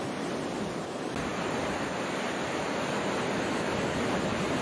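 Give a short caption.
Ocean surf breaking on a beach.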